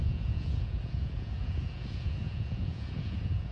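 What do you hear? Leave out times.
A steady low rumbling noise.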